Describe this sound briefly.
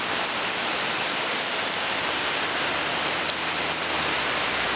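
Heavy rain pouring steadily onto a concrete driveway and the leaves of a tree, a dense, even hiss.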